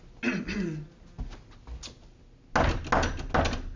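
Three loud knocks on a wooden door, about a third of a second apart, near the end.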